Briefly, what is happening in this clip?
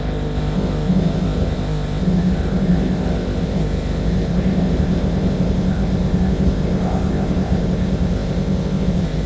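Steady electrical mains hum from the chamber's microphone and broadcast audio chain, one unchanging low tone with no other clear sound over it.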